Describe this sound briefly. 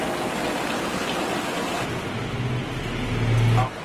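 Kitchen noise of meat curry cooking in large pots: a steady sizzling hiss, with faint voices and a low hum in the background.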